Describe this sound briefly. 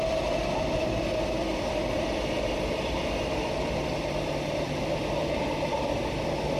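Queensland Rail electric multiple unit (EMU) under way, heard from inside the passenger car.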